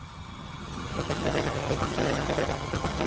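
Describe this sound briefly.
Two coupled South Western Railway Class 444 Desiro electric multiple units approaching and passing close at speed.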